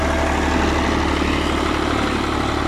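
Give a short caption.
New Holland Ghazi tractor's diesel engine running steadily while pulling a disc harrow. The harrow puts hardly any load on the engine.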